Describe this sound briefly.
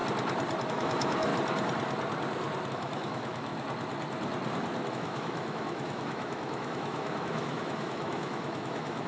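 Concrete mixer's single-cylinder diesel engine running steadily with a fast, even knocking beat, belt-driving the mixer.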